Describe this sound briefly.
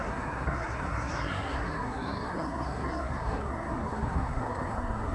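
Outdoor ambience: a steady low rumble of distant traffic with faint bird chirps now and then.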